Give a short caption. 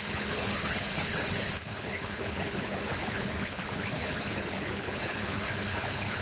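Loaded coal hopper cars rolling past: a steady, loud rumble of steel wheels on rail, with irregular clicks throughout.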